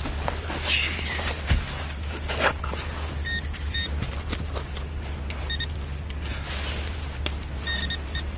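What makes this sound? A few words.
metal detector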